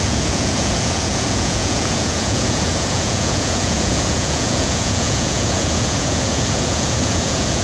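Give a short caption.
Ouzoud Falls pouring down a cliff: a steady, unbroken rush of falling water.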